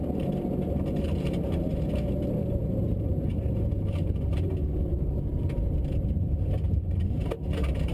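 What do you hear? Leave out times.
Rally car engine heard from inside the caged cabin while the car is driven hard on a gravel stage, its revs rising and falling again and again through acceleration and gear changes.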